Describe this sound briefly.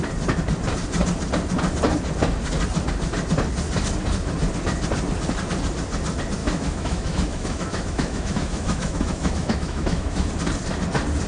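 GWR Collett Goods 0-6-0 steam locomotive running along the line, heard from the side of its boiler: a steady rumble with frequent irregular clicks and knocks of the wheels on the track.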